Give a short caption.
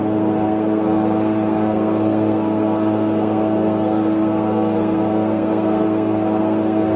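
CGS Hawk ultralight's engine and propeller running steadily at cruise power, a constant drone that holds one pitch, heard from inside the cockpit.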